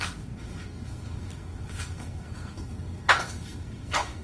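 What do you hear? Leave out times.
A few short, soft scuffs over a low steady hum.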